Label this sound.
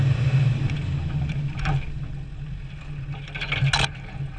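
4x4 engine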